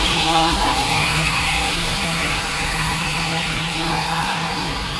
lippstadt, motorized hedge clipper
cutting of an hedge close to the river side in the early afternoon
soundmap nrw - social ambiences and topographic field recordings